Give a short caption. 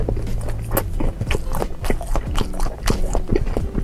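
Close-miked chewing of shrimp nigiri sushi: a quick, irregular run of wet smacks and mouth clicks.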